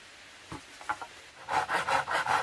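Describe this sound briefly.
Hand saw cutting bamboo poles in quick back-and-forth strokes, in four bouts with short pauses between them.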